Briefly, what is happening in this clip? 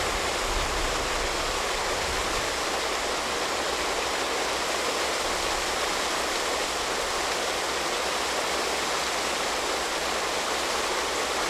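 Water gushing steadily from a pump's discharge hose into the canal: the cofferdam worksite being pumped dry.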